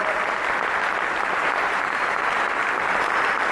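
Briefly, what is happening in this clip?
Audience applauding steadily for the standing seniors.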